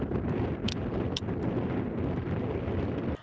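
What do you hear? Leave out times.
Wind buffeting the camcorder microphone.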